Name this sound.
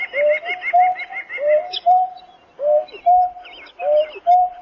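painted-snipe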